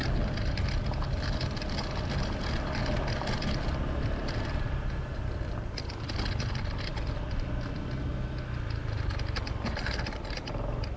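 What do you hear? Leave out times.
Honda ADV150 scooter's single-cylinder engine running steadily as it rides along a rough dirt track, with scattered sharp clicks and crunches from the loose surface under the tyres.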